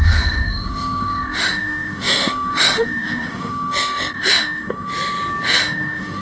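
A woman breathing hard in short gasps, about seven breaths a second or so apart, over a steady high-pitched two-tone drone.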